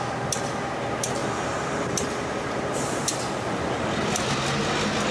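CSX SW1001 switch engine running as it moves slowly past: a steady diesel rumble from its EMD eight-cylinder engine, with sharp clicks about once a second.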